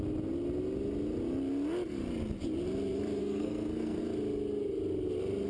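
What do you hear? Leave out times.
Dune buggy engine running under load while driving over sand.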